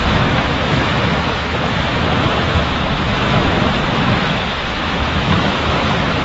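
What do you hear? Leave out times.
Baltic Sea surf washing onto the beach: a steady, even rush of small waves with a low rumble underneath.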